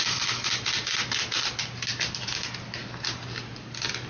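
Diamond-painting drills, the small resin rhinestones, clicking and rattling as they are shaken out of a small plastic bag. It is a quick, uneven run of sharp ticks that thins to a few scattered clicks after about two seconds.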